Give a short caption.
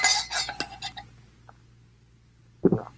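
Clinks and knocks as an insulated drinking tumbler is picked up and handled.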